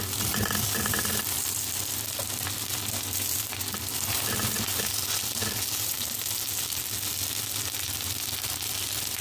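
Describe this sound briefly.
Small msemen (Moroccan layered flatbreads) sizzling in hot oil in a nonstick frying pan, a steady hiss with scattered light taps.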